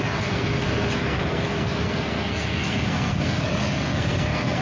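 Steady low rumbling outdoor background noise with a few faint clicks.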